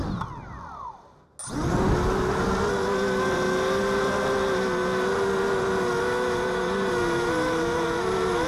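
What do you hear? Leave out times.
Brushless motors and propellers of a 230-size FPV mini quadcopter, heard through its onboard camera: a brief spin-up that dies away.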